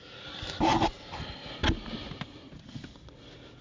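A short sniff about a second in, then a single sharp click as the clipped-in headliner trim panel is handled, over faint room noise.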